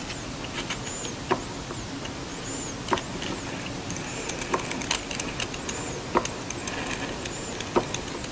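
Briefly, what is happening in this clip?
Model Benson vertical steam engine running slowly.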